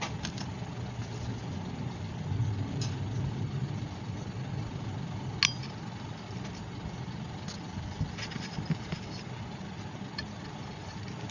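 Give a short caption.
Metal fan-motor parts being handled: scattered clinks and knocks as bearings and the aluminium rotor housing are picked up and set down, over a steady low rumble in the background.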